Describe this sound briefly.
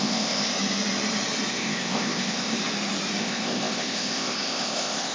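Neato XV-25 robot vacuum running, a steady hiss with a low hum from its motor and brush.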